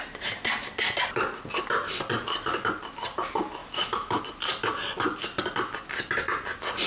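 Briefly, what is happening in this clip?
Beatboxing.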